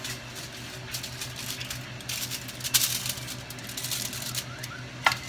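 Aluminium foil crinkling as a foil-covered dish is handled, with two sharp clinks against metal, the second leaving a short ring. A steady low hum runs underneath.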